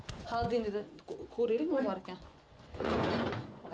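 Brief snatches of women's voices, then about three seconds in a short rushing noise as a refrigerator door is pulled open.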